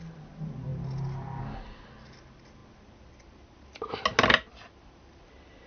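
Scissors cutting through a piece of felt, with a brief clatter about four seconds in.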